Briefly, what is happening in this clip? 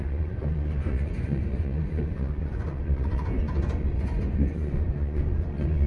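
CSX freight train of aluminum hopper cars rolling past: a steady rumble of steel wheels on the rails, with clickety-clack over the rail joints and scattered clanks.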